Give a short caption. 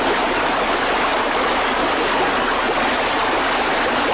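Water of a shallow rocky stream running steadily.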